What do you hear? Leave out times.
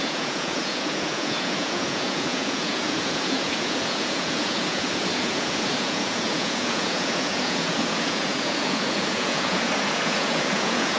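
Steady rush of flowing water from a spring-fed stream or cascade.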